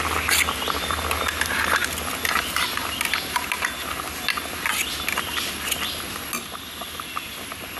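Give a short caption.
Stainless steel mixer-grinder jar being knocked and scraped to empty ground coconut paste into a steel pot.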